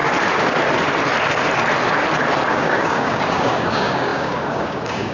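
Spectators applauding, a dense patter of clapping that gradually tapers off near the end.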